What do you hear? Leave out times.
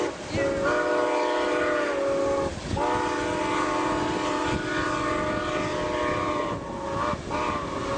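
ATSF 3751 steam locomotive's chime whistle sounding a series of long blasts, separated by brief breaks, with the pitch bending as each blast starts and stops. Underneath runs the steady rumble and clack of the moving train's wheels.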